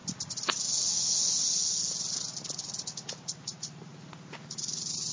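Rattlesnake buzzing its rattle, a dense high-pitched hiss that starts about half a second in, eases off in the middle and comes back strongly near the end: the warning of a coiled, disturbed snake.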